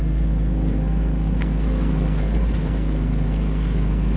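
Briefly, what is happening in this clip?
New Holland Kobelco E50.2 mini excavator's diesel engine running at a steady speed, with a few faint clicks over it.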